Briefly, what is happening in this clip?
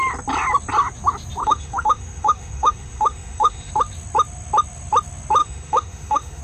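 White-breasted waterhen (ruak-ruak) calls.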